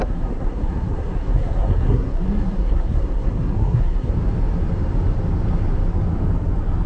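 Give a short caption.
Car driving, heard from inside the cabin: a steady low rumble of engine and tyre noise, with a faint click now and then.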